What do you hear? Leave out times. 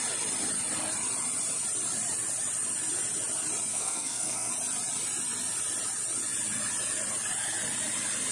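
Pressure washer running with a 15-inch flat surface cleaner working over concrete: a loud, steady spray hiss that holds unchanged.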